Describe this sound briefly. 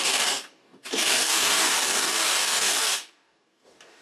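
An impact wrench run in short loud bursts as an engine bolt is driven home.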